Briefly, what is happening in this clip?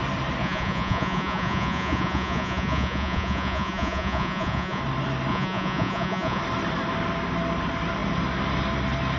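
Single-engine propeller aerobatic plane's engine and propeller making a steady drone as it flies aerobatic manoeuvres.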